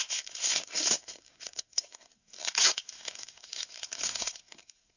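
Foil wrapper of a Pokémon TCG Plasma Storm booster pack being torn open and crinkled in the hands: two bouts of loud crackling, the second stopping about four and a half seconds in.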